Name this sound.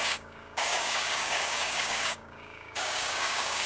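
airbrush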